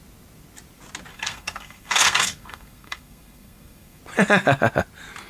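Light clicks from handling the open Grundig V2000 video recorder and its cassette. A short noisy rustle comes about halfway through, and a brief burst of voice follows near the end.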